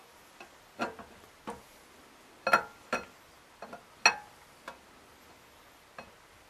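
Irregular light clicks and knocks, about a dozen, as a camshaft is eased out of an LS3 V8 block, its lobes and journals tapping against the cam bearings. The loudest knocks come a little before and after the middle.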